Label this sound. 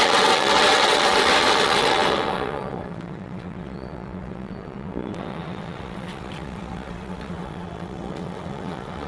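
fountain firework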